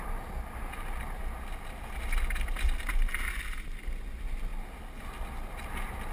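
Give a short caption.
A downhill mountain bike riding fast down a dirt trail: rushing wind buffeting the camera microphone over the tyres rolling on dirt.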